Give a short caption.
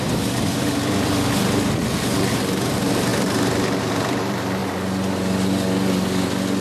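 A 20-inch walk-behind push mower's small engine running steadily while it cuts grass.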